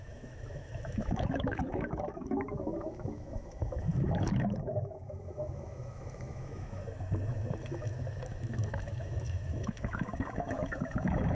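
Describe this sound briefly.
Scuba regulator breathing underwater.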